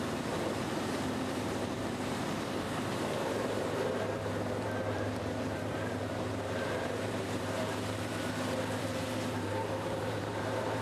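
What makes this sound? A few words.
drilling rig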